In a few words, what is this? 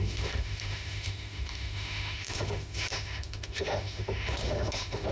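metal pick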